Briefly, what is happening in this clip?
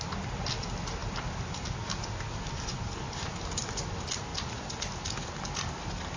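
Pet hedgehog licking and mouthing a leather shoe.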